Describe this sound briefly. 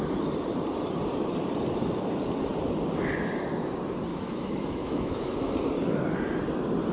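Surf breaking and washing up the sand, with wind rumbling on the microphone, as a steady noise throughout.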